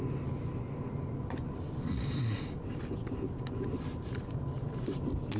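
Trading cards being slid and flipped through by hand, with faint ticks, and a short sniff about one and a half seconds in. Near the end, a foil card pack wrapper crinkles loudly as it is picked up and handled for opening.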